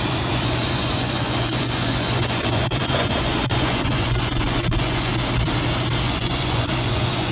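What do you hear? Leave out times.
Aerosol spray can hissing in one long continuous spray onto a metal differential cover.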